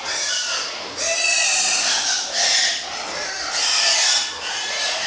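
A group of young white pigs squealing, with four or so loud, high, harsh cries in quick succession.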